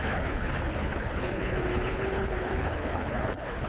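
Street ambience of a downtown road: a steady low rumble of traffic, with one sharp click about three and a half seconds in.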